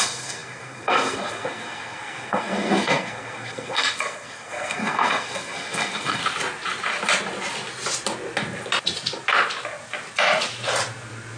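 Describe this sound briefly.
Handling noise of cables and plastic plug connectors against wooden boards: irregular clicks, taps and short rustles.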